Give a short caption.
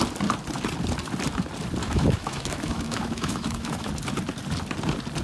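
Angus steers mooing.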